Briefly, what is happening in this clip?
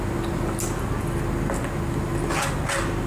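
Close-up eating sounds: chewing milkfish and rice with a handful of short, wet mouth smacks.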